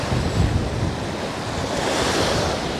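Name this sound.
waves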